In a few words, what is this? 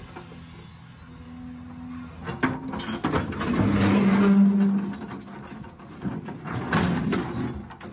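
excavator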